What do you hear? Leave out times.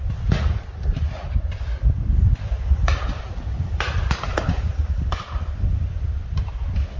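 Shotguns firing repeatedly at irregular intervals as driven pheasants fly over the line of guns, each shot a sharp bang. Heavy wind rumble on the microphone throughout.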